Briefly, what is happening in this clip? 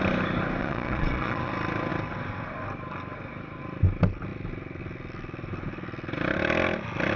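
Off-road vehicle engine heard from on board, revving up and down as it is ridden hard over sand, with heavy wind and rush noise.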